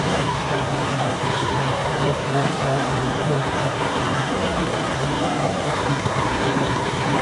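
Heavy truck diesel engines running at low speed as tractor units drive slowly past, a steady low drone.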